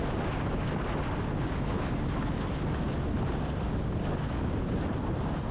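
Small boat running under way: a steady, loud rumble of motor and rushing water, with wind buffeting the microphone.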